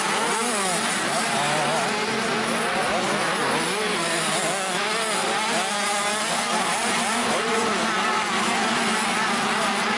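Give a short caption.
Several motocross dirt bikes racing at once, their engines revving up and down over one another in a continuous din.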